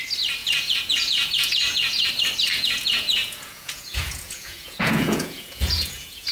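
A bird singing a fast series of repeated sharp, falling notes, about five a second, for some three seconds. Then, about four and a half seconds in, a loud thump followed by a smaller one.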